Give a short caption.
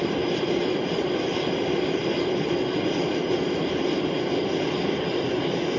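Forced-air forge burner and blower running with a steady rushing flame noise, first with a low rumble while the fire burns poorly.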